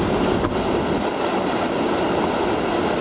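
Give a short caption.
Category 4 hurricane winds and driving rain making a dense, steady, heavy rush of noise, deep and continuous, with no single gust or impact standing out.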